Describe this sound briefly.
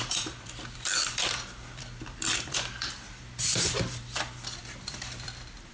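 Cardstock pieces rustling, scraping and tapping on a tabletop as a folded paper box is handled, in short scattered bursts over a faint steady hum.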